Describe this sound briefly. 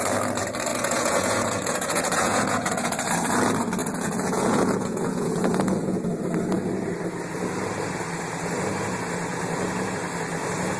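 The carbureted V8 engines of an offshore powerboat running on the trailer through open through-transom exhausts, idling with a lumpy, pulsing beat while hose water cools them.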